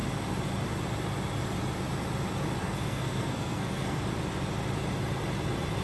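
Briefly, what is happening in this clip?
Detroit Series 60 six-cylinder diesel of a Freightliner Columbia running steadily, powering the hydraulics of a Hiab knuckleboom crane as the boom moves.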